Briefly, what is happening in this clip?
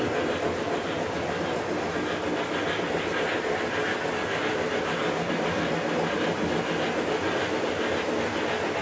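O-gauge three-rail model trains running together on a spiral layout: a steady rumble and whir of motors and wheels on the track, with a hiss above it.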